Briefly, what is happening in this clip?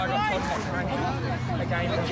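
Distant voices of players and onlookers shouting and calling across an open sports field, in many short rising-and-falling calls over a low steady hum.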